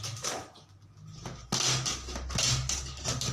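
A run of sharp scraping strokes on a PVC ceiling panel, about two a second, starting about one and a half seconds in.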